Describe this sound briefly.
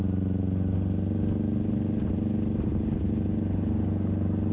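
Kawasaki Ninja 400 parallel-twin engine running at steady cruising revs, heard from on the bike.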